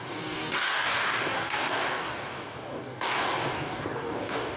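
Sharp knocks of baseballs smacking into a catcher's mitt during catcher drills, about four in all, roughly a second apart, the loudest about three seconds in. The knocks echo in a large indoor practice hall over a steady background din.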